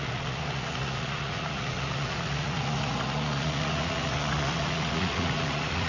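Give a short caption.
Yamaha MT-10's crossplane inline-four, with an Akrapovic exhaust, running at a steady cruising note that shifts in pitch a few times as the throttle changes. Under it is a constant rush of wind and tyre noise on a wet road.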